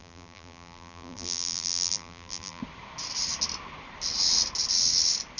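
A cicada giving a harsh, high-pitched distress buzz in several short bursts, the longest near the end, while cats paw at it.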